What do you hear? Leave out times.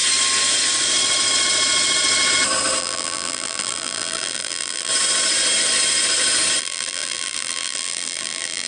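Bandsaw running and cutting through a thick wooden block along a curved line: a steady machine sound with several high steady tones.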